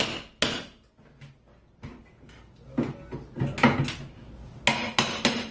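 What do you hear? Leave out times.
Claw hammer driving a pry bar in behind a wall-mounted wooden kitchen cabinet, to pry it off the wall.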